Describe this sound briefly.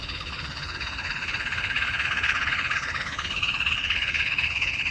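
HO scale model train, a steam locomotive and a string of freight cars, rolling past on the track.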